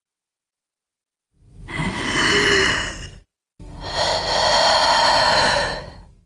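A woman's two long, breathy gasping cries. The first begins about one and a half seconds in, and the second follows after a short break, each lasting about two and a half seconds.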